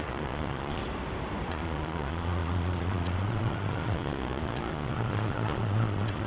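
Melbourne A2 class tram approaching slowly, with a low motor hum that comes in about two and a half seconds in over steady street noise. A pedestrian crossing push-button locator ticks about every second and a half.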